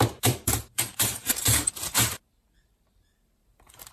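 Plastic bags of Lego parts crinkling and rattling as they are handled, in about nine quick, even strokes, roughly four a second, that stop a little over two seconds in, followed by a few faint rustles.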